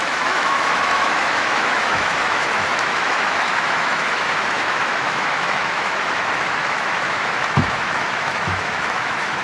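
Large audience applauding steadily, easing off slightly toward the end.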